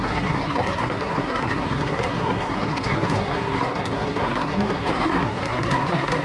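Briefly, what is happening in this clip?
Steady rain falling: a soft, even hiss with faint scattered drop ticks.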